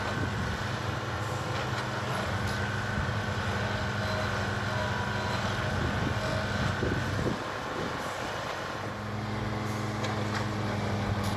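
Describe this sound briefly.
Small railroad tie tamper running on its diesel engine with a steady low hum, and a high whine that comes and goes several times.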